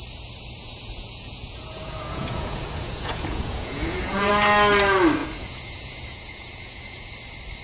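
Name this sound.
cow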